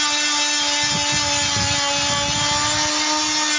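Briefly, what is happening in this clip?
Electric die grinder with a buffing head running steadily against the rubber of a truck inner tube, buffing the area around the puncture ready for vulcanizing.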